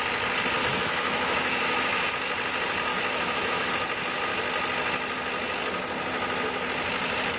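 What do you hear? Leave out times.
SINA NBS-2D rice combine harvester running steadily, its engine and grain-unloading spout working as threshed paddy pours into sacks.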